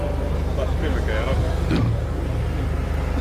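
A steady low hum through the microphone sound system, with faint voices from the audience between a half and one and a half seconds in and a single short click about one and a half seconds in.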